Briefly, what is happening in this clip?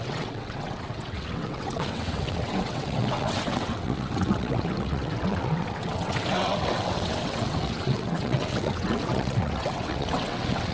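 Steady rush of wind on the microphone and sea water washing past a sailboat under way, with no distinct single event.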